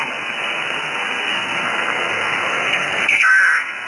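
Hiss and static from an Anan 8000DLE software-defined radio receiving the 20 m amateur band in upper sideband while it is tuned across the band. Near the end a brief, squeaky, garbled voice comes through, a sideband signal heard off-tune.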